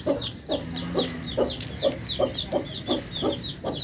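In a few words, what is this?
chickens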